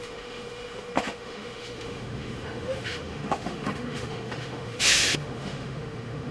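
Small clicks and taps of tools being handled at a soldering bench, over a steady faint hum and low rumble, with one brief loud hiss about five seconds in.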